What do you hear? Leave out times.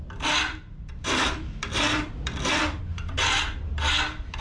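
Hand file scraping across the cut end of a steel angle clamped in a bench vise.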